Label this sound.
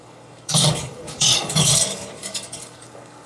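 baking dish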